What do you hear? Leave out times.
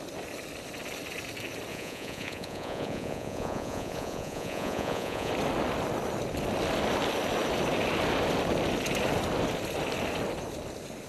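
NS Bikes Soda mountain bike riding fast down a dirt flow trail: tyres rolling over dirt with scattered clicks and rattles, mixed with wind rush on the microphone.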